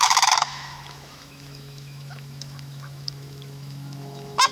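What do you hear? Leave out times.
Sandhill cranes giving loud, rolling, rattling calls in two bursts.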